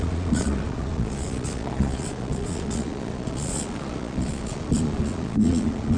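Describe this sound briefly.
Marker pen writing on a whiteboard.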